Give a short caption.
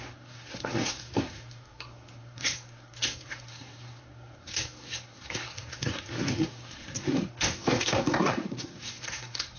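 Metal-cased battery cells clinking and knocking against each other and the workbench as the pack is handled, with snips of scissors cutting the tape and the rustle of plastic wrap.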